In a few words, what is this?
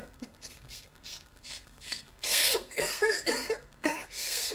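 laughter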